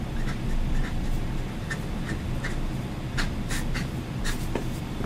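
Fountain pen nib scratching faintly on paper in a series of short strokes as figures are written and boxed.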